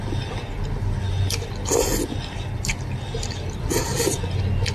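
A person slurping and chewing instant noodles. There is a loud slurp about two seconds in and another around four seconds, with a few short clicks between them.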